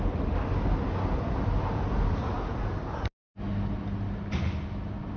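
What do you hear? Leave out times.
Train station ambience: a dense low rumble with a murmur of people in the concourse.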